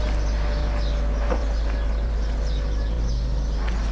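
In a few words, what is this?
bird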